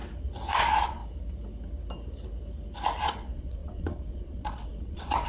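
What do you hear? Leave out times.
Knife slicing cherry tomatoes in half on a plastic cutting board.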